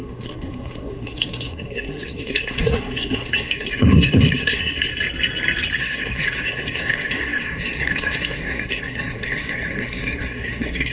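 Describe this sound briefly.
A thin stream of hot water from a gooseneck kettle pours onto coffee grounds in a Kalita Wave dripper, with coffee dripping into the glass server below.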